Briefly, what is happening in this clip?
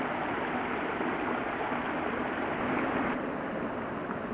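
Small cascade of water running over rocks into a garden stream, a steady splashing rush.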